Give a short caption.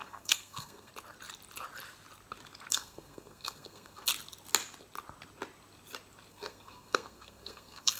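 Close-up chewing of crunchy deep-fried pork larb balls: crisp crunches and mouth sounds.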